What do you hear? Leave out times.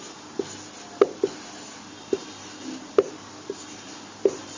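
Marker pen writing on a whiteboard.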